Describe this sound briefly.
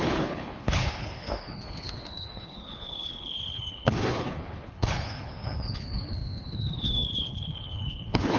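Aerial firework shells fired and bursting one after another.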